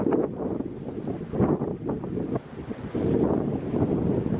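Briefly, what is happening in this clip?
Wind buffeting the camera microphone in uneven gusts, over the wash of surf breaking on a sandy beach.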